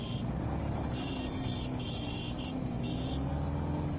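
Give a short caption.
Yamaha MT15's 155cc single-cylinder engine running at low speed in traffic.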